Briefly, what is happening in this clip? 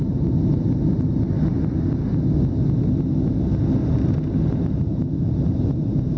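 Steady low drone of an airliner in flight, its engines and rushing air heard from inside the cabin.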